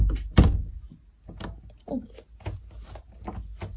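Round metal doorknob being turned and rattled with a run of irregular clicks, after two louder knocks against the door near the start. The latch is jammed and the door will not open.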